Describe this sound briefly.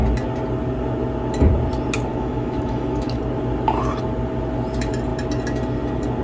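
Ghee being spooned into an aluminium pressure cooker.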